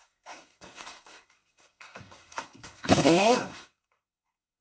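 Small clicks and rattles of a tool being handled and fitted to a bolt, then, about three seconds in, a pneumatic impact wrench runs in one loud burst of about a second, its pitch rising, on the bolts of an engine's oil pan.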